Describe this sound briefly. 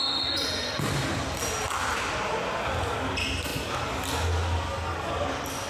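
Indoor basketball game: a basketball bouncing on a hardwood court in repeated thumps, short high sneaker squeaks and players' voices echoing in a large gym.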